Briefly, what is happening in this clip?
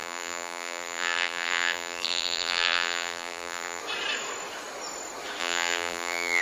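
Forest birds calling over a steady background hiss.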